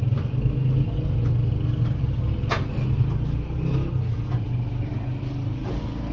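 Steady low rumble with one sharp click about two and a half seconds in; the rumble cuts off suddenly at the end.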